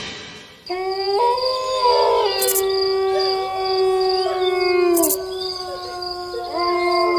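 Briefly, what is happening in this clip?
A pack of wild canids howling together: several long, overlapping howls at different pitches that slide down at their ends, in two waves, over a steady high trill of crickets.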